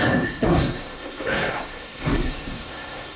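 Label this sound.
breathing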